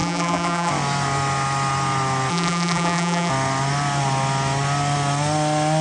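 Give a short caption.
Gas chainsaw carving wood, running at high speed under load.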